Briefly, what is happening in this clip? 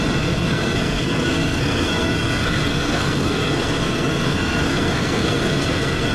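Ore cars of a heavy-haul freight train rolling past steadily: a continuous rumble of steel wheels on rail, with a steady high ringing over it.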